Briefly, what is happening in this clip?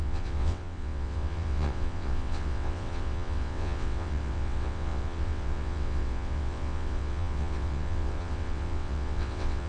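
Steady low rumble on the flight deck of an Airbus A340-300 taxiing.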